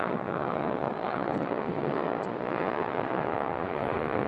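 Steady jet noise from a Boeing 777-300ER's two GE90-115B turbofans at takeoff power as the airliner climbs out.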